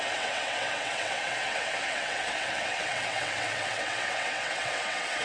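Handheld hair dryer blowing steadily on high with a faint even whine, heating the glue on a CRT's deflection yoke to soften it.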